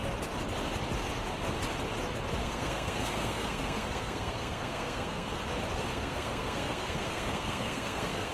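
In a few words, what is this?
rushing noise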